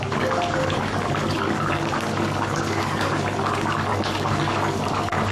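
Thick chicken and potato curry simmering in a kadai, the gravy bubbling with frequent small pops over a steady low hum.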